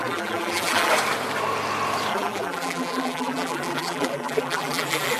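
Water lapping and trickling around the hull of a capsized RC speedboat, with a steady low hum that steps up slightly in pitch about halfway through.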